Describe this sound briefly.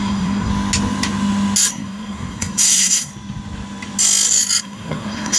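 Band-sawmill blade sharpener switched on.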